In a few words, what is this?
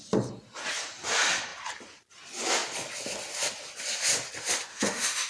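wooden block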